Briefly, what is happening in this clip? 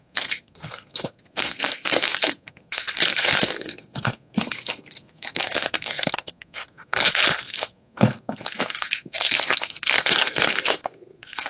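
Plastic wrapping on a sealed trading-card box and its packs being torn and crinkled by hand: irregular bursts of rustling and tearing with short pauses between them.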